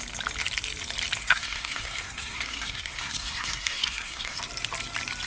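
Hot oil sizzling and crackling around a whole snapper shallow-frying in a pan, with one louder pop about a second in.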